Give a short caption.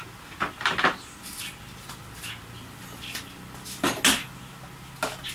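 Scattered light clicks and knocks of hands working a motorcycle's switches and plastic bodywork.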